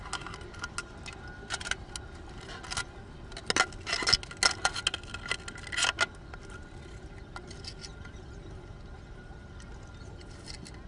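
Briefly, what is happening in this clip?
Dishes and kitchenware being handled and set down: ceramic bowls and other items clinking and knocking irregularly on the counter and a wire dish rack.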